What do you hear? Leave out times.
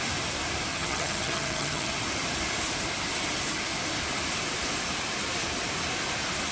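Fountain fireworks on a festival fireworks tower spraying sparks with a loud, steady rushing hiss.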